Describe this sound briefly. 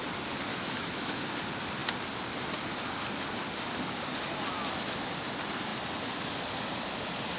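Fast river water rushing over a bedrock slab, a steady, unbroken rush with a few faint clicks.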